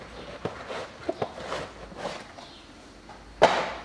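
A new air filter being taken out of its cardboard box: a few small clicks and rustles of cardboard and paper, then a loud short rustling scrape about three and a half seconds in as the filter comes free.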